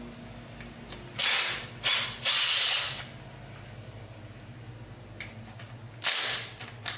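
Cordless impact driver hammering loose the front fender's mounting screws in short bursts: three about one to three seconds in, then a few more near the end.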